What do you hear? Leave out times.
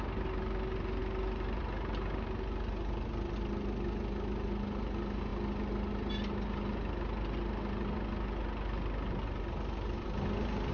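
1942 Fordson Model N's 4.4-litre four-cylinder TVO engine running steadily under load as the tractor pulls a two-furrow trailed plough.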